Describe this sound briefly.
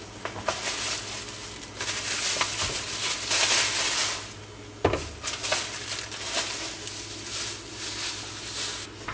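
Household handling sounds.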